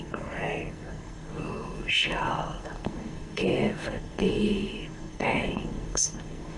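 Soft, close-up whispered reading of scripture in breathy phrases, with sharp hissing 's' sounds and a few small clicks between the words.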